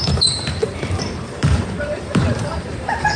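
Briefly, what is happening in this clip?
Basketball game play in a large gym.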